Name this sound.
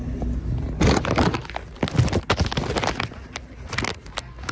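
clothing rustle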